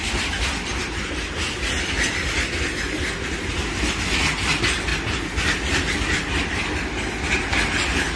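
Goods train of covered wagons rolling past on the adjacent track: steady rumble with the wheels clicking over the rails.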